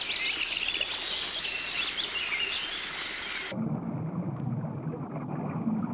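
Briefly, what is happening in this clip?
Shoreline water ambience with many short, high chirping calls over a hiss of water.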